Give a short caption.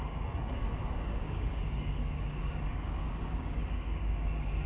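A car driving on the road: a steady low rumble of engine and road noise, with no sudden events.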